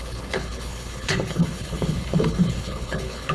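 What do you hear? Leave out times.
Wooden spoon stirring and turning sliced zucchini, corn and cheese in a pot, with irregular knocks and scrapes of the spoon against the pot over a steady sizzle of the cooking vegetables.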